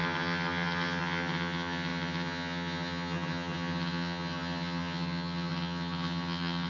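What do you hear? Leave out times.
Tractor diesel engine running steadily under load as it drags cage wheels and a puddling implement through a flooded paddy field, its note slowly fading as it moves away.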